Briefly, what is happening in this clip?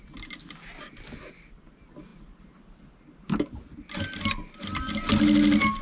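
Industrial single-needle sewing machine stitching a gathered ruffle onto fabric. A few quiet clicks come first.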